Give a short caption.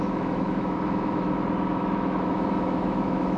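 Class 55 Deltic diesel locomotive's twin Napier Deltic two-stroke engines working as it approaches up the line.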